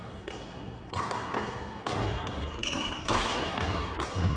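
Badminton rally: a string of sharp racket hits on the shuttlecock and footfalls on a wooden court, with brief high sneaker squeaks, ringing in a large hall.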